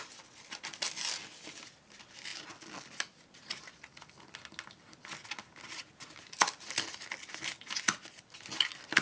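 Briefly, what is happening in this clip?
Paperboard battery box being torn open and handled.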